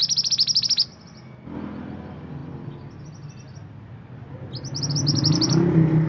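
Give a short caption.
Caged male minivet (mantenan) singing.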